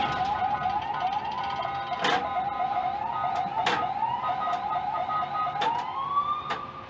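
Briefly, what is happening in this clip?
Quay crane machinery whining as it works: a tone rises in pitch as a move speeds up, holds at a steady, slightly wavering pitch.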